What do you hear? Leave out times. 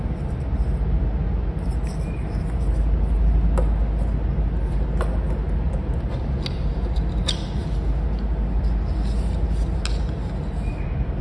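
Plastic toy food pieces clicking as they are handled and set down on a table: about five sharp taps over a steady low background rumble.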